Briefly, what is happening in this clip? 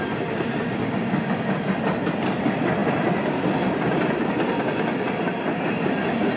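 Freight cars of a BNSF train rolling past, their wheels clattering on the rails.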